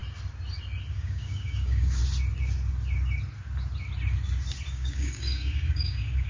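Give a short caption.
Small songbirds chirping repeatedly in short phrases, with a steady low rumble underneath.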